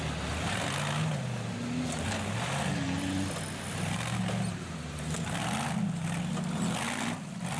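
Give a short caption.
Off-road trial competition vehicles' engines, UTV buggies and a tube-frame rock crawler, revved hard over and over, the pitch rising and falling as they work over rough ground.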